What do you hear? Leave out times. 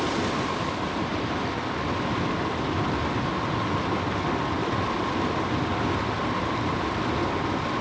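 Electric motor and gearing of a sluice-gate hoist running after being switched on at its control box, driving the toothed rack: a steady whine over a loud continuous hiss.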